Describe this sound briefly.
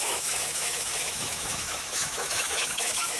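A powerful jet of water from a garden-hose spray nozzle hissing and splattering over a car's engine bay, rinsing off the cleaner.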